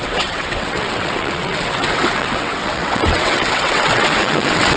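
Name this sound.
waves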